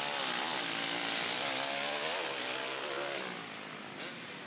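Two-stroke Kawasaki Ninja engine in a grasstrack dirt bike, revved up and down through its exhaust, its pitch rising and falling several times before settling lower near the end.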